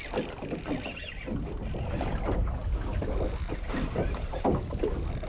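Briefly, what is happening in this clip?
Wind buffeting the microphone and small waves slapping against the hull of a small boat, with irregular knocks and rustles of handling throughout.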